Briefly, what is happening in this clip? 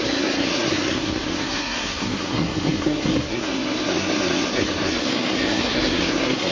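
Small engine of a homemade band sawmill running steadily while its band saw blade cuts through a pine log.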